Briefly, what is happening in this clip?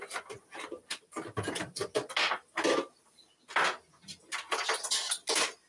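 Dishes and utensils clattering at a kitchen counter while food is handled and loaded into an air fryer: a run of irregular clicks and knocks.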